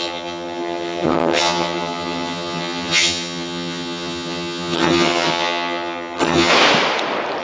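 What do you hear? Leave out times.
A shot-timer beep.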